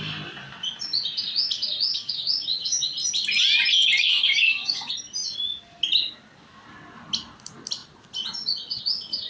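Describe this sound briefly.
A caged finch singing.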